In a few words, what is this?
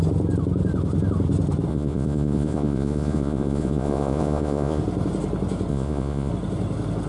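truck engine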